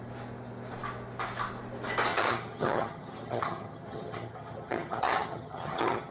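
Scattered light clinks and knocks of small hard objects over a steady low hum, the loudest about two, two and a half and five seconds in. The sound stops abruptly near the end.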